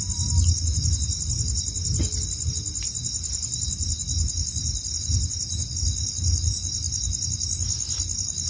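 Crickets trilling steadily, a high, even pulsing, over a low rumble on the microphone, with a few faint clicks.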